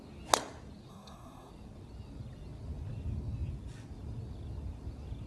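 A golf driver striking a ball off the tee: one sharp crack about half a second in, the loudest sound here, then only a low steady outdoor rumble.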